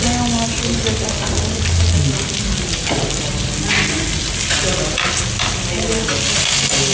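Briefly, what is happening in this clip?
Meat and shrimp sizzling steadily on a tabletop Korean barbecue grill plate, with a few sharp clicks and taps on top.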